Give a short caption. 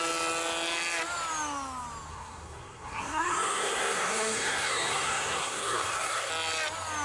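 Electric hand planer shaving down the top of a wooden floor joist to level it. The motor whines up to speed, its pitch sags each time the blades bite into the wood and recovers between passes.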